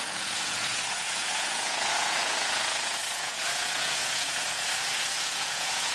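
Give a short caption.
Engines of several demolition derby cars running and revving hard together in a loud, continuous racket, rising and falling in pitch. A few sharp knocks stand out.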